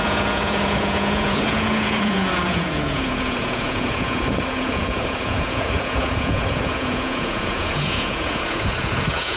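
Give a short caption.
Garbage truck on a cardboard collection run, its engine running with a steady hum.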